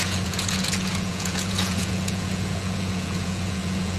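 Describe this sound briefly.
A steady low electric motor hum.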